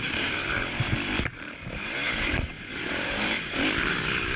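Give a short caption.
Motocross bike engines running throughout, with the engine note rising and falling as they rev.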